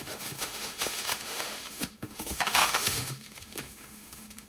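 Cardboard box flaps being opened and handled, then a bubble-wrapped package lifted out with a burst of plastic crinkling about three seconds in; the handling goes quieter after that.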